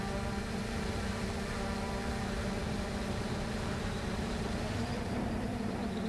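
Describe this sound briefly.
Brushless electric motors and propellers of a 3DR Solo quadcopter whining, heard from a camera mounted on the drone itself.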